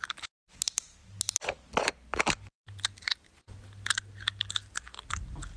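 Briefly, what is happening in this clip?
Close-miked skincare-product handling sounds: quick fingernail taps and clicks and crunchy, crinkly scratching on a serum bottle and a plastic cream jar. The sounds come in short snippets broken by several abrupt cuts to silence.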